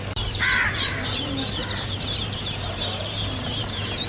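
Many day-old hatchlings peeping together in a crate: a steady mass of short, high cheeps, with one louder call about a second in.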